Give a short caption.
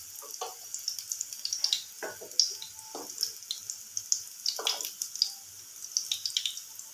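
Small potato pakoras frying in mustard oil in a frying pan.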